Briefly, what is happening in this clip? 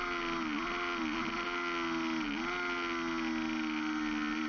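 2005 Yamaha R6's 600 cc inline-four running at high revs on track, its pitch climbing through the gears with sharp drops at each change.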